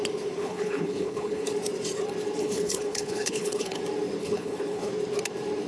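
A clear acrylic lash box is handled and opened, its plastic lid and case giving many light clicks and taps. Underneath runs a steady mechanical hum, with a faint whir that rises and falls about once a second.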